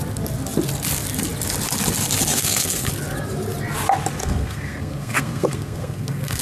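Hands squeezing and crumbling damp, gritty charcoal ash and sand, with soft crunching and grains pattering down. Scattered sharp clicks run through it, the loudest about halfway through, and the gritty rustle grows louder near the end.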